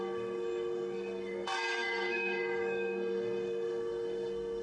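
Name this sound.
church bell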